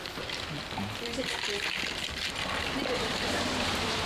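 Rain falling on wet pavement, growing a little louder about a second in, with indistinct voices in the background.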